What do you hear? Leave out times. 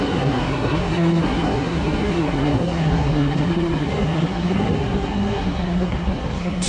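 CAF Urbos 3 light rail tram running past, a steady rumble of wheels on rail with a faint motor hum.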